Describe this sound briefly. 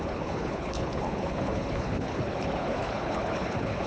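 Steady outdoor ambience: an even wind-like hiss over a low rumble.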